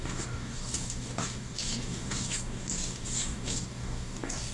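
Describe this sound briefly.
Fingers mixing rice with lentil dal on a stainless steel plate: irregular wet squishing and small clicks.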